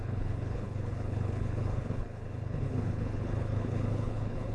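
Motorcycle engine running steadily in second gear, rider's-eye, pulling gently as the bike gathers a little speed, with steady wind and road rush.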